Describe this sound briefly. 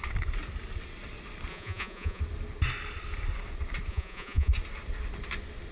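A diver in fins shifting on an aluminium boat deck: a low rumble.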